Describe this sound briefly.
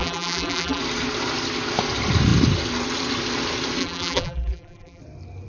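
Small 12-volt submersible pump running in a bucket of water, a steady hum under the churning splash.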